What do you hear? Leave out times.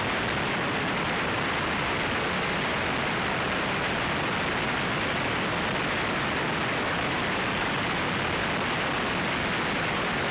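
Steady rushing wind noise from the airflow over a camera mounted outside a light airplane in flight, with no distinct engine tone.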